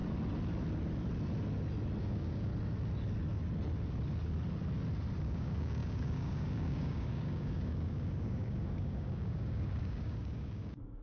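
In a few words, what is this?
vehicle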